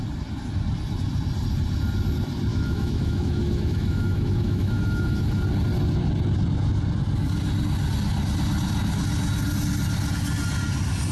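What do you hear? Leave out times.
A lash-up of Norfolk Southern and Union Pacific GE diesel freight locomotives approaching and passing close by at the head of an intermodal train.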